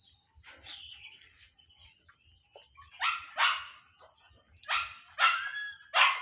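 A dog barking in quick doubles: six short barks in three pairs, starting about three seconds in.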